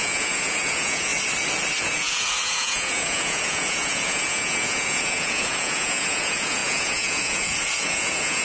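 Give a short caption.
Handheld electric angle grinder running at full speed against steel rebar, giving a steady high whine with a grinding hiss.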